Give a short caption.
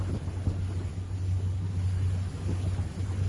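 Motorboat running under way: a steady low engine drone with wind buffeting the microphone.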